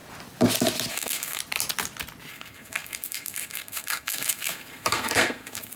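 Foil Pokémon booster pack wrapper crinkling and crackling in irregular bursts as it is handled and opened. The loudest crackles come about half a second in and again about five seconds in.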